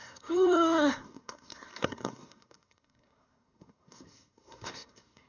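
A short, high vocal cry that falls in pitch, followed by light clicks and taps of plastic toy figures being handled and set down on a cardboard box.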